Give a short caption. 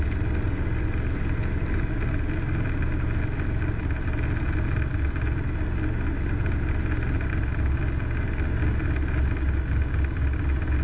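Robinson R22 helicopter's engine and main rotor heard from inside the cockpit during takeoff and climb-out.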